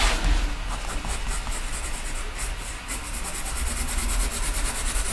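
Coloured pencil scratching in quick back-and-forth strokes under heavy pressure on textured drawing paper: burnishing, laying dense colour to flatten the paper's tooth.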